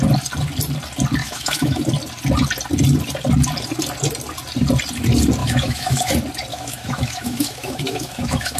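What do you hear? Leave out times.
Kitchen tap running into a plastic basin in a stainless steel sink, with irregular splashes and sloshes of water as a wet cat is rinsed by hand.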